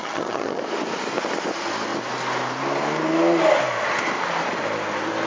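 Cars driving over a railroad crossing. One car's engine revs up and then eases off, its pitch climbing to a peak about three and a half seconds in, the loudest moment, before falling, over a steady wash of traffic noise.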